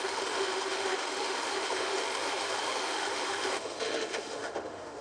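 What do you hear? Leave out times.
Drill press boring through wood with a Forstner bit: a dense cutting noise over the motor's steady hum.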